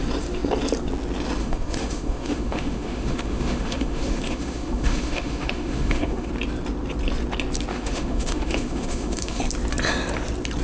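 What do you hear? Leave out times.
Close-up eating sounds: a person biting and chewing crusty garlic bread, with many small crunchy clicks.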